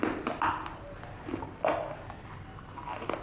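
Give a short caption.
Crisp cracks and crunches of baked terracotta clay, a broken clay diya or pot, being bitten and chewed close to the mouth. There are a dozen or so sharp snaps at irregular intervals.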